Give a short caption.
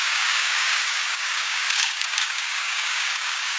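Steady rushing of river water.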